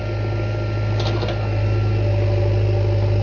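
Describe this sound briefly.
A heavy machine's diesel engine running at a steady speed. Its note dips briefly several times, and there are a few sharp knocks.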